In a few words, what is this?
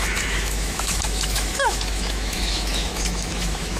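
animal call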